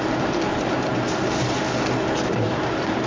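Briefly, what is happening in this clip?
Room tone: a steady hiss with a faint low hum, broken by a few small ticks and rustles.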